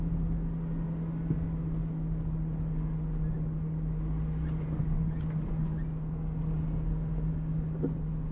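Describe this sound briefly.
Off-road vehicle's engine running at a steady drone, its pitch easing slightly lower, with a rough low rumble and a few brief knocks.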